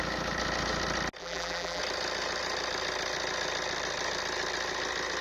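Tata Safari 2.2 DiCOR four-cylinder diesel engine idling steadily, with an even rapid clatter. It is running while the cooling system is topped up so that trapped air can work out. About a second in there is a sudden short break, after which it runs on slightly quieter.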